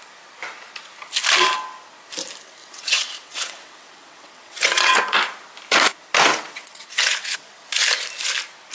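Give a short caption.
Napa cabbage leaves and thin-sliced beef brisket being handled and layered into a cast-iron pot, giving a dozen or so irregular, short, crisp crackles and rustles.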